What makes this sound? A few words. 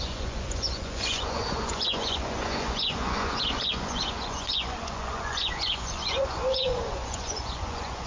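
bird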